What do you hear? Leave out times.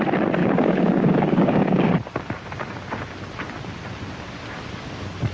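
Hoofbeats of several horses at a gallop, a dense clatter over the hiss and hum of an old film soundtrack.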